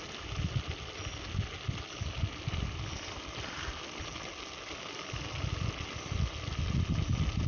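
A pot of potatoes and kale simmering with a steady hiss, under low, irregular rumbling knocks that come more often near the end.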